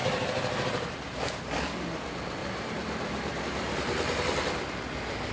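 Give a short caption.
Engines of old school buses running and revving, with a few sharp bangs scattered through.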